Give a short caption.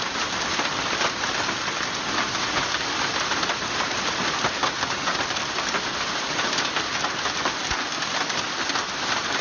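Hailstorm with heavy rain: a steady, dense patter of hailstones and raindrops striking the ground.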